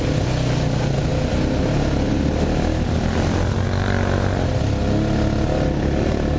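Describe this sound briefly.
A 2015 Honda Rancher 420 ATV's single-cylinder engine runs under way, mixed with a rushing hiss of wind and trail noise.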